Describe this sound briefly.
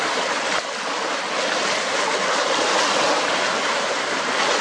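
Wind-driven choppy waves washing and breaking against rocks and debris at the water's edge, surging louder and softer in swells. Strong wind buffets the microphone.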